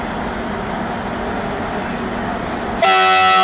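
CFR electric locomotive 461-055 running with a steady hum as it moves along the platform, then a loud horn blast starting sharply about two and a half seconds in and lasting under a second.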